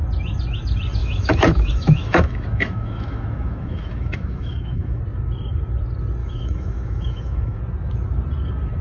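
A few sharp knocks in quick succession about one and a half seconds in, over a steady low rumble, with faint high chirps repeating through the rest.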